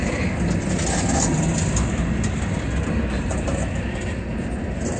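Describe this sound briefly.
Freight train tank cars rolling past, a steady rumble of steel wheels on rail with a few sharp clicks over it.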